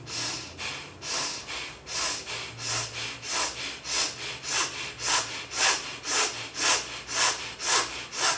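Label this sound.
breathing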